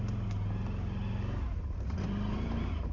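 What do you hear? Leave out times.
ATV (quad bike) engine running under load off-road, its revs rising and falling.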